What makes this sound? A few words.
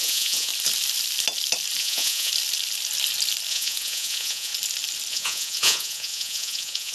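frying onions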